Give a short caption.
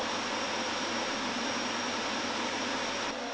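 Upright vacuum cleaner running with a steady rush of air and a high motor whine.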